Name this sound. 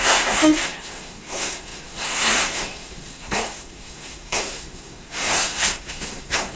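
dough kneading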